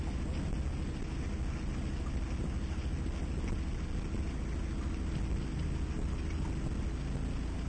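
Skiff's outboard motor running steadily under way: a loud, constant low rumble under an even rushing noise.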